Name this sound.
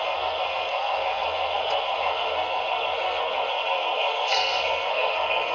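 model train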